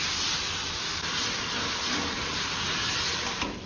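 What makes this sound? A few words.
water spray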